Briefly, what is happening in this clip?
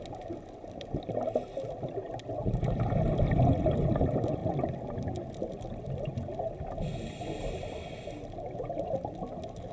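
Scuba diver breathing through a regulator, heard muffled through an underwater camera housing.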